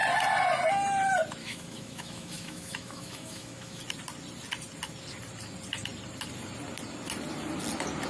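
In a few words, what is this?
rooster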